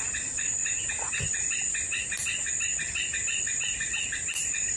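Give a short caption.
Insect chorus.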